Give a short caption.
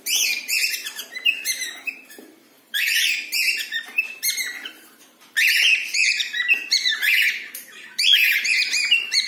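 Cockatiels chirping: bursts of quick, high chirps with short pauses between.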